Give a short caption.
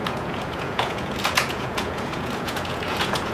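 Reed basket rims pressed into notches and plastic cable ties pulled tight around them: a few short bursts of creaking and ratcheting clicks.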